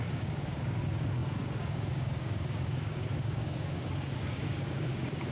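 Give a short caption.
Steady low motor rumble, like a nearby engine running, holding level without a break, with a few faint short high squeaks over it.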